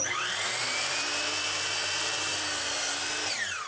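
Sliding miter saw starting up with a rising whine and cutting through the ends of stacked cedar fence pickets. Near the end its blade winds down with a falling whine.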